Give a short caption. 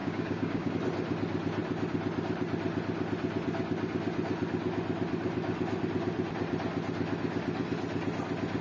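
An engine running steadily at idle with a fast, even chug that does not change.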